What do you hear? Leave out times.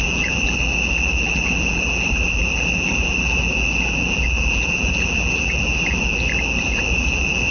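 Crickets chirping in a steady, continuous high trill, broken off by two short silences.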